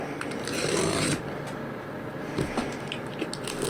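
A hand rubbing across the top of a cardboard case, faint, with one short scuff about half a second in and a few light ticks.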